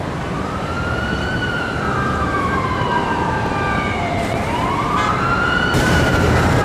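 Emergency vehicle siren wailing, sweeping slowly up and down about twice, over low city traffic rumble that gets louder near the end.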